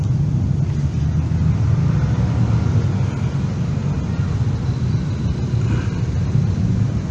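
A steady low rumble, even and unbroken, such as a running motor or wind on the microphone.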